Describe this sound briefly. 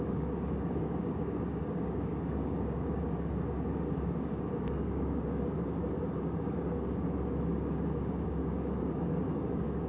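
Airbus A320-200 cabin noise in cruise heard from inside the cabin: a steady, loud, deep rush of engine and airflow noise with a low hum, unchanging throughout.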